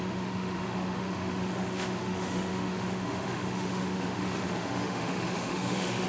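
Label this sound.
freezer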